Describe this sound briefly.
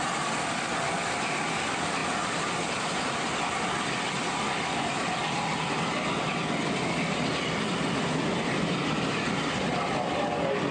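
LNER A4 three-cylinder 4-6-2 steam locomotive 60007 'Sir Nigel Gresley' and its coaches passing through at speed as a steady noise.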